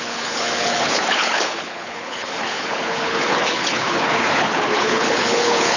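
CAT 336F long-front demolition excavator working a hydraulic crusher into a concrete floor slab: concrete crunching and rubble falling, with scattered cracks over the machine running and a faint steady whine that comes and goes.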